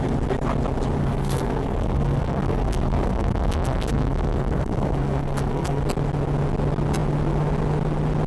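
BMW 120d's four-cylinder turbodiesel pulling hard at track speed, heard from inside the cabin as a loud, steady drone with road and tyre rumble; the engine note rises slightly about halfway through. Scattered sharp clicks sound over it.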